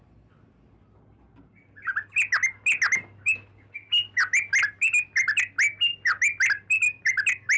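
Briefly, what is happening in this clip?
Yellow-vented bulbul (trucukan) calling.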